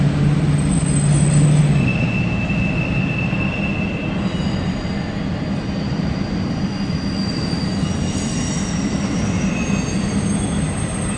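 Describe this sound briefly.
Freight train of double-stack well cars and autoracks rolling past with a steady rumble. Its wheels squeal in thin, high-pitched tones that come and go at several pitches.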